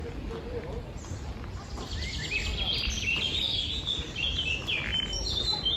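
A small songbird singing a string of fast trilled phrases, starting about one and a half seconds in, over low steady background noise.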